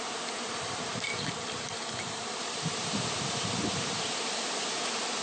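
Honey bee swarm in flight, a steady buzzing hum from many bees circling around the swarm cluster hanging on a tree branch.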